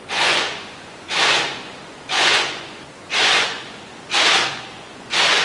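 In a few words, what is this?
clock arms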